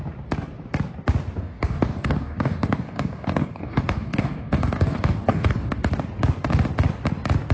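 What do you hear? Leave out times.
Aerial fireworks shells bursting in a rapid, dense barrage of bangs.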